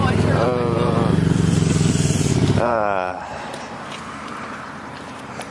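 A motor vehicle engine running with a low, rough rumble, which stops about two and a half seconds in and leaves quieter background; brief voices sound over it.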